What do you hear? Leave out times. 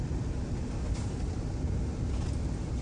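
Steady low rumble of a coach bus's engine and tyres on the road, heard from inside the passenger cabin.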